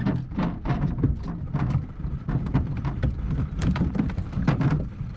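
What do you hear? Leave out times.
Freshly landed dorado (mahi-mahi) thrashing inside a fiberglass panga, its body and tail slapping the hull in rapid, irregular knocks over a steady low rumble.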